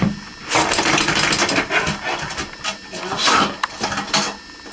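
Dog in an empty bathtub scrabbling its claws on the tub floor, a rapid run of clicks, then giving a few short vocal sounds about three and a half seconds in.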